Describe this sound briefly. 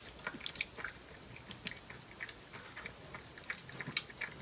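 Toy poodle crunching dry kibble from a bowl.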